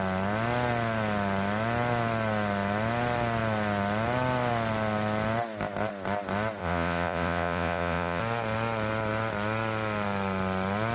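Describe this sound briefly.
Large two-stroke chainsaw running under load, ripping lengthwise through a big log.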